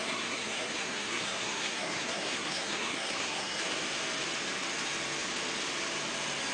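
N scale model diesel freight train running along the layout's track, heard as a steady even hiss with a few faint steady tones.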